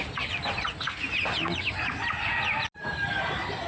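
Broiler chickens calling in a rapid run of short, high, falling peeps and clucks. The calls break off abruptly a little over two and a half seconds in, leaving quieter yard sound with a thin steady high tone.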